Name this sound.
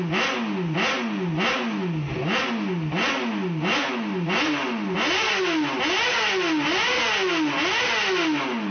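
motorcycle engine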